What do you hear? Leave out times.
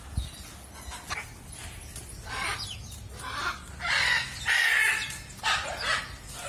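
Loud, harsh animal screeches, several in a row, with a quick run of short rising hoots in the later part.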